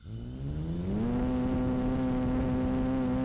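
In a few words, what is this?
drone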